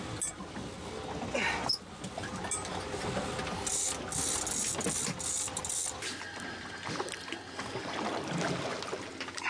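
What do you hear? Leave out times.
A heavy conventional fishing reel and rod being worked as an angler fights a big fish: scattered clicks and knocks of the reel.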